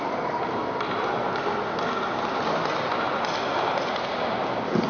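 Ice rink sounds: skate blades scraping and a hockey stick tapping the puck over a steady arena hum, with a sharper knock near the end as the puck is struck.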